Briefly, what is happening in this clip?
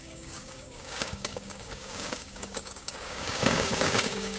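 Dry corn leaves and husks rustling and crackling as they are handled.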